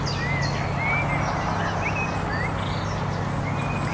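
Small birds chirping, many short high calls and quick rising and falling notes, over a steady rush of running water.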